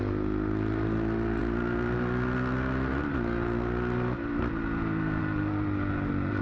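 Honda CRF450's single-cylinder four-stroke engine running steadily under the rider, its note sinking slowly as the bike rolls along. There is a short blip of revs about three seconds in and a smaller one a little later.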